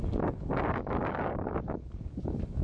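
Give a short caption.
Wind buffeting a camera microphone on an open boat.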